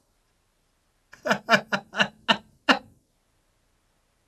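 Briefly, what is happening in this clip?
A man laughing in bursts of quick pulses.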